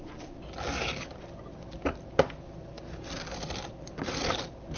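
Metal spoon scraping the seeds out of a halved cucumber on a wooden cutting board, in several short scrapes, with two sharp clicks a moment apart about two seconds in.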